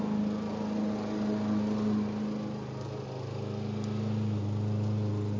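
Petrol lawn mower engine running steadily as grass is cut, a steady even hum whose tone shifts slightly about three and a half seconds in.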